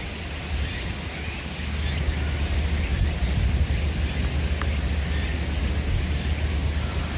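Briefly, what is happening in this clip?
Outdoor pond-side ambience.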